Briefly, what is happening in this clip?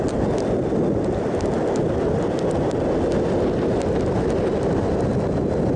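Steady wind rush on the microphone of a 2007 Triumph Sprint ST 1050 motorcycle cruising at road speed, with the bike's three-cylinder engine running underneath.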